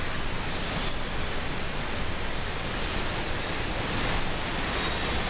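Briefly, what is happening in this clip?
Loud, steady rush of water from the gorge's river or waterfall, with a few short bird chirps over it.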